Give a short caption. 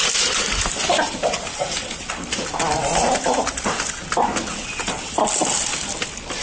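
Hens clucking briefly now and then while pecking grain off a concrete floor, the pecks heard as light taps.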